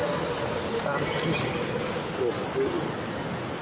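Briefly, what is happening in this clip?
Insects buzzing steadily at a high pitch.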